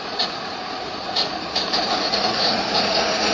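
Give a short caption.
A heavy diesel truck towing a manufactured home section drives past.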